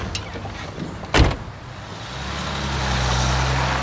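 Car engine running, growing louder over the last two seconds as the car approaches, after a single sharp knock about one and a half seconds in.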